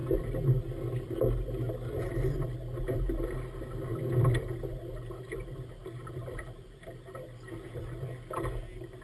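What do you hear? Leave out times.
Water lapping and slapping against the hull of a small inflatable boat on choppy water, in uneven splashes, with some wind on the microphone.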